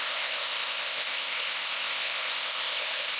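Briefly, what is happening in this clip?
Ground onion paste sizzling steadily in hot mustard oil in a frying pan as it fries until it takes on colour.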